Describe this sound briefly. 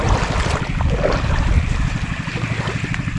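Shallow seawater sloshing and splashing around the feet of a wading angler.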